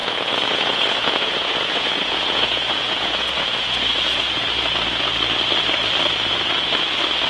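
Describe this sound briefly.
Steady thunderstorm rain falling on garden plants and ground, an even downpour hiss with no let-up.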